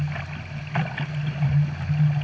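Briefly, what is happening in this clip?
Personal watercraft engine running steadily, with water rushing and splashing around the hulls.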